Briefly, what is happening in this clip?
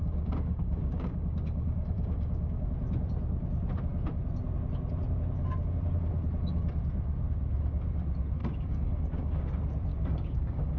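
Off-road wrecker's engine running steadily under load as it tows a disabled lifted pickup on its hook, with frequent clanks and rattles from the tow chains and loose gear in the wrecker's bed.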